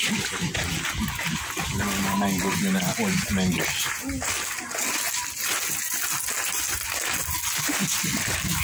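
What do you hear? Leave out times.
Sounds from a pug close by, with indistinct voices in the background and many short scuffs and clicks throughout.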